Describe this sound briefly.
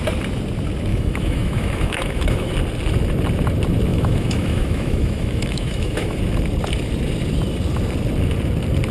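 Mountain bike riding fast over a dirt trail, heard from a helmet-mounted camera: a steady low rumble of tyres and wind on the microphone, with scattered small rattles and clicks from the bike.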